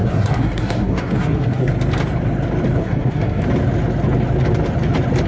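Camper van engine running at low speed and its tyres rolling on a gravel track, heard from inside the cab, with scattered small clicks and rattles.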